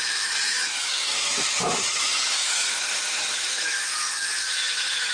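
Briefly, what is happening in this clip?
An electric power tool running continuously under load.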